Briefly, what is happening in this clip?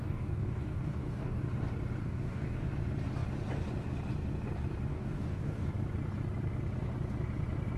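A ship's engine running steadily across the water: a low throbbing drone that holds the same pitch and level throughout.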